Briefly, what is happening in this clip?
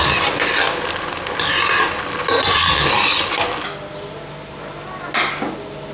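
A metal spoon stirring and skimming cherries in bubbling sugar syrup in a stainless steel pot.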